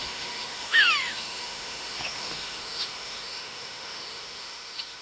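Red-billed chough giving a single descending call about a second in, over a faint, steady high chirring of insects.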